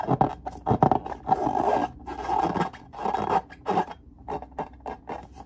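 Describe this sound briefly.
Hands rubbing and squeezing filled latex balloons.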